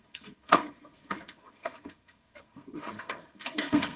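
Scattered light clicks and knocks of hands handling a cardboard box and the vintage projector-record player parts inside it, with a busier stretch of rustling and clatter near the end.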